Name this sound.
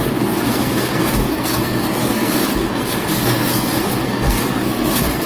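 sleeping bag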